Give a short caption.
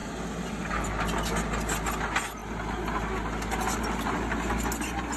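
Heavy diesel earthmoving machinery running steadily under load.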